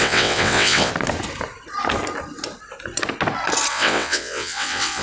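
Plastic sheet crinkling and rustling in the hands as it is slipped over a glass beaker, with irregular light knocks and clinks, loudest about half a second in.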